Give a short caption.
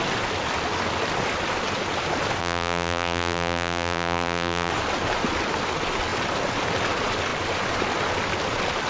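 Fast-flowing, shallow stream rushing over rocks and through small rapids: a steady, even rush of water that goes on without a break.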